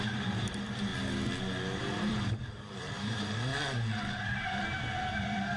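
Race car engines running and revving in a pack of cars on a short track, the engine pitch sliding down and up again around the middle.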